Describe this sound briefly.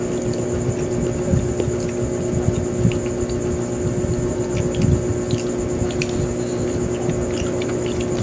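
A person eating rice by hand off a plate: faint scattered clicks, soft knocks and chewing, over a steady mechanical hum.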